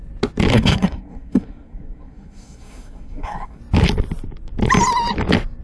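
Three loud bursts of rustling and bumping close to the microphone, with a short wavering meow-like squeak in the middle.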